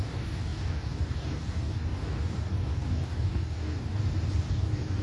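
Diesel locomotive of an approaching passenger train giving a steady low engine rumble that grows slightly louder near the end.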